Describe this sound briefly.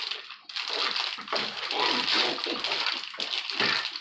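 Clear plastic bag of small toy accessories crinkling and rustling in a steady, irregular crackle as small hands pick and pull at it to get it open.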